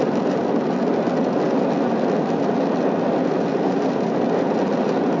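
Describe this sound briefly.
Steady cabin noise in an Airbus A321-211 airliner climbing after takeoff: its CFM56 engines running and air rushing past the fuselage, an even noise with no changes.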